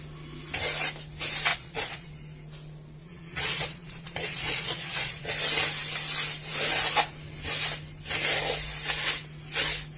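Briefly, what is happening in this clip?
Hand rubbing medium semolina with melted fat and oil in a wooden bowl, working the fat into the grains.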